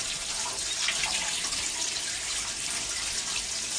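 Pond water pouring steadily from a pipe outlet onto the flat mesh screen of a homemade sieve filter box, a continuous splashing.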